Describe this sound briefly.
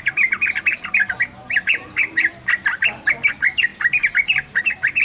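Yellow-vented bulbul singing long, rapid runs of short chattering notes.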